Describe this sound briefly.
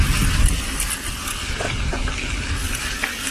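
Mountain bike being ridden: tyres rolling along the path with small rattles and clicks from the chain and frame.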